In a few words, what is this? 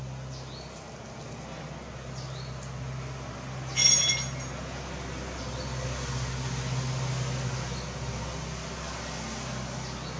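motor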